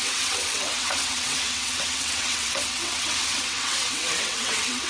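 Scrambled eggs with sliced hot dogs and bologna sizzling in a nonstick skillet while a wooden spoon stirs and scrapes through them, with a steady frying hiss and two sharp clicks about a second and a half apart.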